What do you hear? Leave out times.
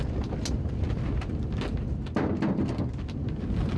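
Blizzard wind rushing and buffeting against the hide walls of a tundra tent, a steady low noise. Sharp knocks break through it now and then.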